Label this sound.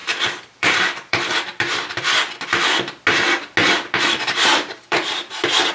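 scraper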